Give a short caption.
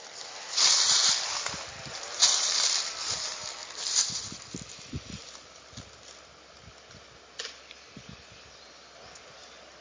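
Chainsaw idling with a rapid rattle.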